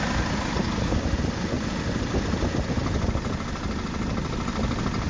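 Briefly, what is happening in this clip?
Kia Bongo truck's diesel engine idling steadily, heard close up with the engine bay open.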